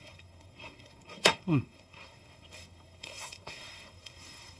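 Two people biting and chewing slices of freshly baked white sandwich bread, with a faint crunch of crust. About one and a half seconds in, a sharp clack of a knife set down on a wooden cutting board, followed at once by a short voice sound falling in pitch.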